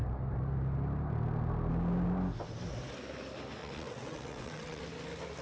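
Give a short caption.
Race truck turbodiesel engine heard from inside the cab, pulling hard with its note climbing under acceleration.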